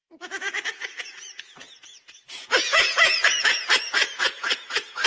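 A person laughing hard in quick, repeated bursts, quieter at first, then louder from about halfway through.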